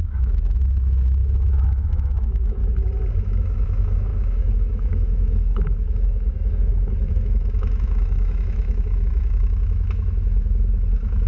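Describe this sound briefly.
Quad bike (ATV) engine running as it rides a muddy trail, a steady low rumble.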